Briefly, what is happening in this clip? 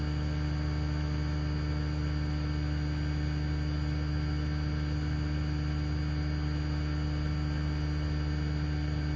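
Steady electrical mains hum with a faint hiss, unchanging, picked up by the recording.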